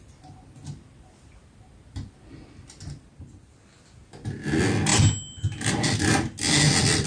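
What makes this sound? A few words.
screwdriver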